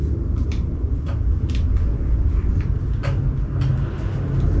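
Light clicks and knocks of metal parts as a stripped gearbox casing is handled and turned over, about eight separate taps, over a steady low rumble.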